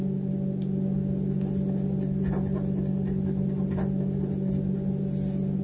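A few faint scrapes of a metal bottle opener's edge across a lottery scratch-off ticket, the last a longer hiss near the end, over a steady low hum.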